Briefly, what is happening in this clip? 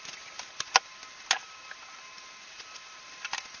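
Irregular sharp knocks and taps of plywood cabinet panels being handled, set down and stood up on a wooden workbench, about a dozen, a few of them loud.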